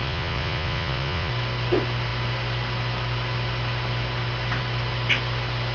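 Steady low electrical hum with faint hiss, with a faint brief knock about one and a half seconds in and a small click near the end.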